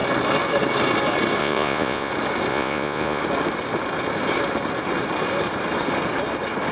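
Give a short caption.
Steady noise inside a car's cabin while the car sits stopped, with no distinct separate sounds.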